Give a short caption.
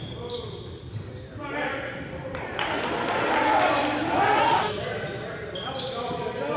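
Live basketball game sound: a ball dribbling and bouncing on a hardwood court, with short impacts, amid the voices of players and spectators.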